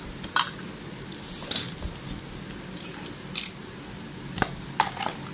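Light, scattered metallic clicks and clinks of small metal parts being handled, about eight separate ticks spread irregularly over a faint steady hiss.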